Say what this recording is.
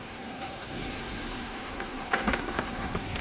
Printer - Laser
Laser jet printer: Print multiple pages.
print, machine, laser-jet-printer, laser-jet